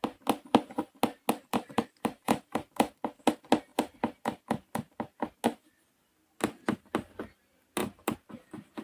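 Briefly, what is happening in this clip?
Punch needle stabbing through fabric stretched tight in an embroidery hoop.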